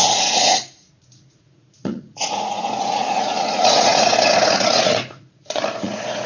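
Aerosol can of shaving foam dispensing into a jar of water, hissing in three spurts: one that stops just under a second in, a long one of about three seconds, and a short one near the end.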